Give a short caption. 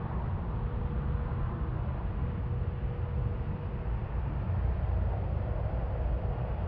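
Steady low rumble of a vehicle on the move, with a faint constant hum running through it.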